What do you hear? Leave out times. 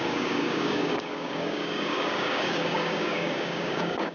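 Steady hum of a running vehicle engine.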